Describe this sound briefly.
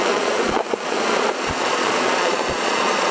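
Off-road race truck driving at speed, heard from inside its cab: a steady engine drone that dips in pitch a few times, under loud road and wind noise.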